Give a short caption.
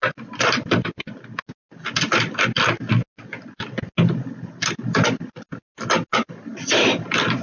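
Computer keyboard typing: keys clicking in quick runs, with short pauses between the runs.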